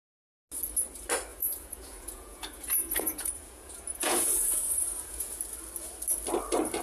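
Scattered light clinks and taps of glass bangles on the wrists and of dough and a wooden bowl being handled, with one louder knock about three and a half seconds in. The sound cuts out completely for a moment at the start.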